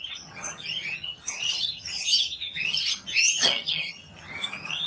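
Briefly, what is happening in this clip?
A flock of European goldfinches chirping and twittering continuously, many quick overlapping calls and trills at once.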